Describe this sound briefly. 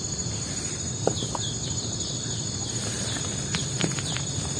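Steady high-pitched chorus of forest insects.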